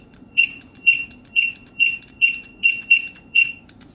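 Zebra DS3678-ER cordless barcode scanner beeping on each successful barcode read: about ten short, identical high beeps in quick succession, roughly two a second.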